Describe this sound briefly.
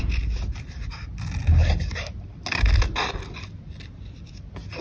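Small craft scissors snipping around a stamped card cut-out: a faint, irregular run of short snips.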